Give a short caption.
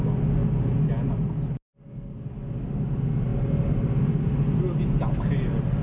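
Valtra tractor's diesel engine working steadily under load while mowing with a front-mounted mower, heard from inside the cab as a loud, even drone.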